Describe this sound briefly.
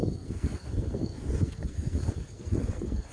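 Wind buffeting the microphone in an uneven low rumble, with insects trilling faintly and steadily above it.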